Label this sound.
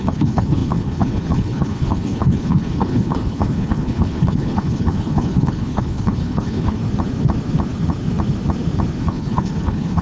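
ticking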